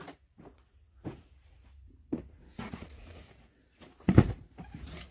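Toy packaging and cardboard boxes being handled: scattered rustles and light taps, with one louder thump about four seconds in.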